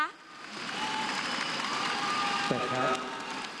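Studio audience applauding and cheering, with a few held shouts from the crowd over the clapping.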